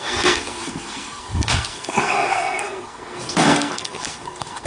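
A few separate knocks and thumps, the loudest a sharp knock about three and a half seconds in, with a soft rustle between them.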